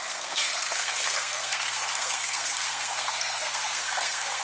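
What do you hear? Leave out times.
Steady splashing of water circulating in an indoor koi pond, with a low steady hum underneath.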